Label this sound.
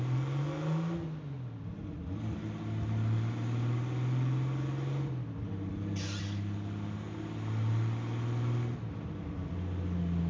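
car engine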